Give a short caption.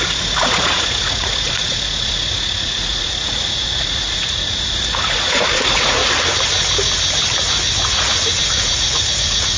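Water splashing and sloshing as macaques swim and scramble in a stone pool, with a steady high insect drone running underneath.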